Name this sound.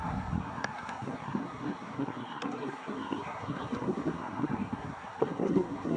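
wind noise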